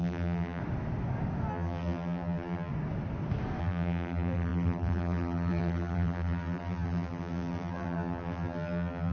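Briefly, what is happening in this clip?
Steady low background noise of a large indoor gym, with faint voices in it.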